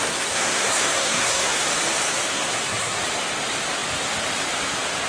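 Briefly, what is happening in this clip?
Water rushing over a small weir beneath a stone bridge.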